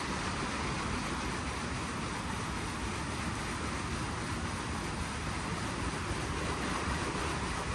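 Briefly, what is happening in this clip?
WashTec SoftCare² Takt rollover car wash running, a steady rushing noise of the gantry at work.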